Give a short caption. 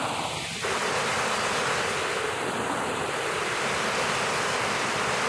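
Water of a small, partly frozen cascade rushing and splashing over rocks, a steady noise heard close up.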